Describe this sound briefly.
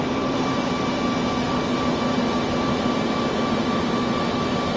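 Steady engine and road noise inside a moving vehicle: a low drone with a constant high-pitched whine over it.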